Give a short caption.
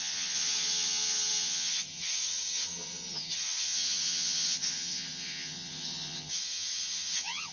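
Compressed air hissing from an air compressor's hose nozzle pushed into the valve of an inflatable swim ring, a steady hiss over a low hum, cutting off briefly a few times.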